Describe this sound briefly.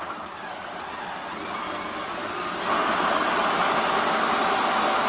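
Cordless drill driving an 83 mm hole saw through a Land Rover Discovery's front wing panel.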